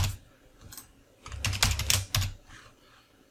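Typing on a computer keyboard: a quick run of keystrokes, then a second short run about one and a half seconds in.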